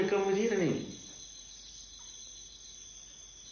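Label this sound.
crickets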